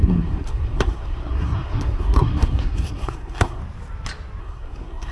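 Tennis ball knocks on a hard court: sharp racket strikes and bounces about a second apart, with players' footsteps and shoe scuffs.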